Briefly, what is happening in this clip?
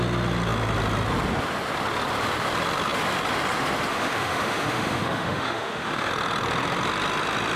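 Kubota M6040SU tractor's four-cylinder diesel engine running under load while pulling a rotary cultivator through deep paddy mud.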